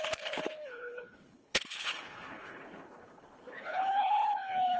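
Rifle shots: two sharp cracks right at the start and a third nearly two seconds in, the last trailing off in a rolling echo. Under them runs a long siren-like howl that falls away after the first second and returns near the end with a rising, then slowly falling note.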